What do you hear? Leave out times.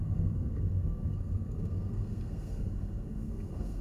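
Car driving, heard from inside the cabin.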